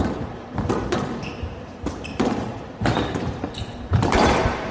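Squash rally: the rubber ball is struck by the racket and hits the court walls in sharp cracks about once a second, each ringing on briefly in the hall. The loudest crack comes just after four seconds in.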